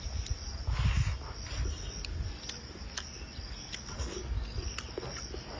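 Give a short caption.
Close-up eating sounds: chewing, with scattered sharp clicks, over a steady high chirring of insects in the background.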